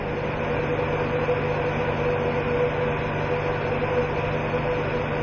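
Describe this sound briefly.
Steady mechanical hum and air noise of a large industrial assembly hall.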